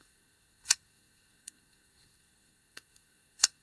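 Kubey KU342 flipper folding knife being worked open and shut by hand: two sharp clicks of the blade snapping into place, about a second in and near the end, with a couple of faint ticks between. The crisp snap is the sign of very well tuned detents.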